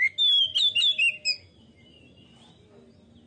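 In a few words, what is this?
magpie-robin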